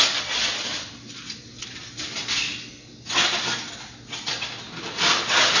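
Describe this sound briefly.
Aluminium foil crinkling and rustling in several short bursts as it is pulled back from a roasting pan with tongs.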